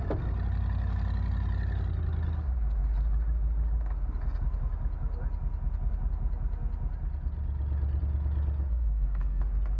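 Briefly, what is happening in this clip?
A 1977 Jeep Cherokee's engine running as the truck drives a rough dirt track, a steady low drone that shifts several times as the throttle changes.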